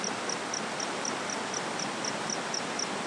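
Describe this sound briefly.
Small forest stream rushing over rocks, a steady hiss.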